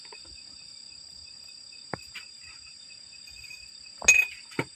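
A few sharp knocks in a narrow rock mine shaft, the loudest a short ringing metallic clink about four seconds in, over a faint steady high-pitched whine.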